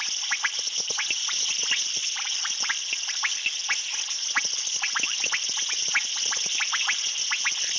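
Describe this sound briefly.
Night chorus of frogs and insects: a steady high-pitched trilling with many quick clicks and calls over it.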